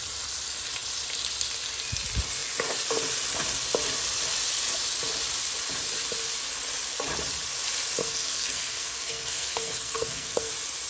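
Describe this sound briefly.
Chopped vegetables with freshly added tomatoes sizzling in oil in a kadhai, stirred with a wooden spatula: a steady sizzle with scattered scrapes and taps of the spatula against the pan.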